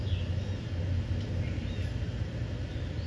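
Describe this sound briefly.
Small birds chirping in short scattered calls over a steady low background rumble of outdoor noise.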